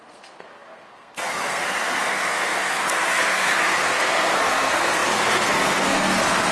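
Loud, steady rushing wind and road noise from a moving car, with a faint steady engine hum, starting abruptly about one and a half seconds in.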